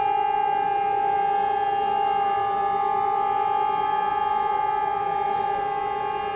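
A loud, steady, siren-like held tone with many overtones, unchanging in pitch, that cuts off abruptly near the end.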